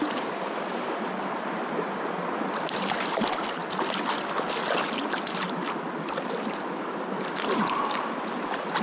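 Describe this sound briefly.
Clear creek water running steadily over a shallow, weedy riffle.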